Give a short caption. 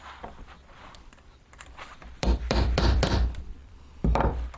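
Small hammer driving a steel leather punch through a leather strap onto a steel plate on a wooden bench.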